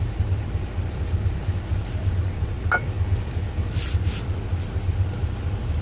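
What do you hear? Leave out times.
Kitchen handling noises over a steady low hum.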